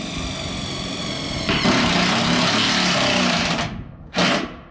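Cordless drill driving a screw up into a metal roofing panel. A steady motor whine runs for about the first second and a half, then turns harsher and noisier as the screw bites into the metal, and stops about four seconds in. One short burst of noise follows near the end.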